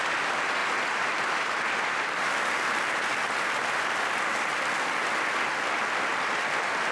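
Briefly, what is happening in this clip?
Audience applauding.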